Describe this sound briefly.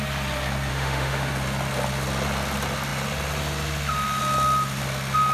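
Caterpillar 242 skid steer loader's diesel engine running steadily under work, with its reversing alarm beeping.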